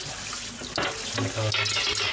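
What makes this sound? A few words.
kitchen sink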